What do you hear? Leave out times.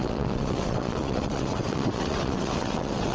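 Steady rush of road and wind noise from a moving vehicle, with wind buffeting the microphone.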